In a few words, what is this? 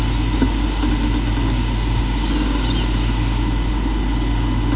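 hum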